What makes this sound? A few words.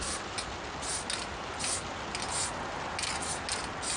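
spray can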